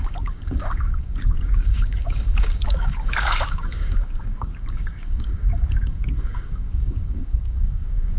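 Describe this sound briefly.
Kayak paddle strokes: the blades dipping into the water and splashing.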